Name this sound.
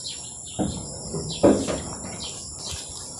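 insects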